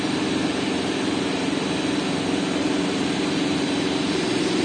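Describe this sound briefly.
Wastewater treatment plant machinery running, a steady hum over an even rushing noise from pumps and aerated water, without a break.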